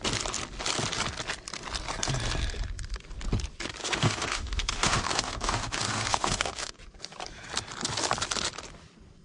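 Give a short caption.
Plastic bags and lure packets crinkling and rustling as a hand rummages through a plastic tackle box.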